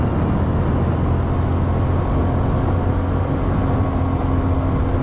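CFMOTO 450MT's parallel-twin engine running steadily as the bike is ridden along a dirt road, mixed with broad road and wind noise.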